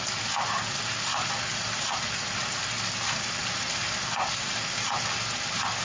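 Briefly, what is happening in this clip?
Chef's knife chopping parsley on a bamboo cutting board.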